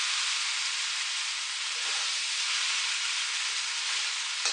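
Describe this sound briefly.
Food sizzling in a hot pan as it is stirred, with sharp clinks of the stirring utensil against the pan.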